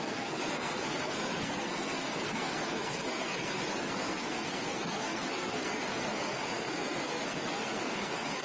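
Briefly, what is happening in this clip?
Shallow stream flowing over rocks: a steady, even rush of water.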